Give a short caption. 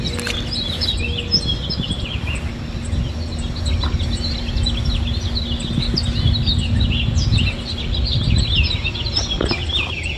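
Many small birds chirping and calling, with short high notes throughout, over a low steady rumble.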